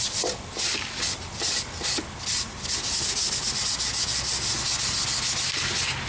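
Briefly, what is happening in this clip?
A tissue rubbed back and forth over the plastic roof of a model building, working dry charcoal in for a weathered look.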